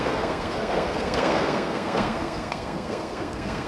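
A rushing, rustling noise, swelling in the middle, with a few faint clicks.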